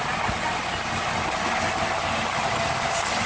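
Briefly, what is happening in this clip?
Diesel railcar running along the track, heard through an open window: a steady rumble with a few knocks of the wheels over rail joints.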